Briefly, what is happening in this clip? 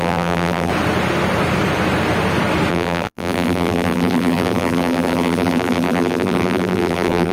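Shotcrete spraying machine running, a loud, steady mechanical drone with a hiss and a faint low hum.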